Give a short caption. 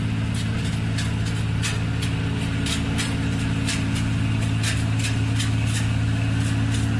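New Holland Clayson 8060 combine harvester's diesel engine running steadily under load while it cuts rice.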